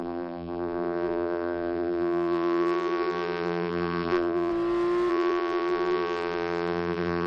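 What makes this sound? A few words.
car engine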